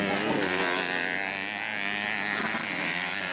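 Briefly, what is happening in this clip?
Modified underbone race motorcycles running on a dirt track, their engines revving up and down with overlapping rising and falling pitch as the bikes accelerate and shift.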